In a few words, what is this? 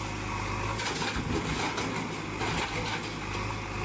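engine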